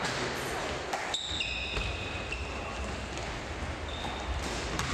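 Basketball game in a large gym hall: the ball bouncing and players' sneakers squeaking on the wooden floor, with short high squeaks about one and a half seconds in and again near the end.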